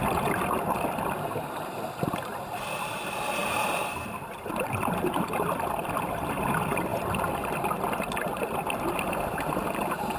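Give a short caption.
Scuba regulator breathing heard underwater through a GoPro housing.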